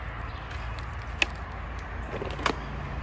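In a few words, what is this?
background noise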